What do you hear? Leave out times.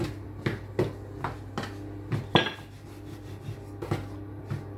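Irregular knocks, taps and rubbing of dough being handled, stacked and rolled out with a wooden rolling pin on a countertop, over a steady low hum.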